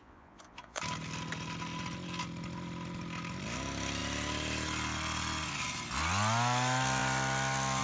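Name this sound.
hedge trimmer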